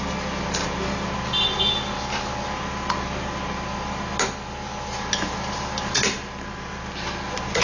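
A few sharp clicks of an eggshell and metal spoon against a small glass bowl as egg white is separated, in the second half, over a steady low hum.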